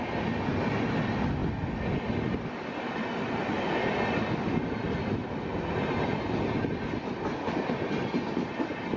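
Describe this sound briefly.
Express passenger train's coaches running past close by, their wheels on the rails making a loud, steady rush.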